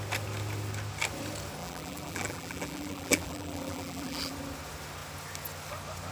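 Light plastic clicks and taps as a floodlight security camera is handled and pressed onto its wall mount, with one sharper click about three seconds in, over a low steady background hum.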